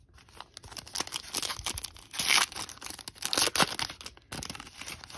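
Foil trading-card pack wrapper being torn open and crinkled by hand: a run of crackling tears, loudest in the middle.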